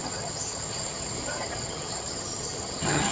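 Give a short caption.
Steady, high-pitched drone of insects.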